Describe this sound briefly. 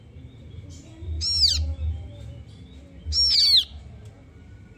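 Kaso-kaso nestlings calling.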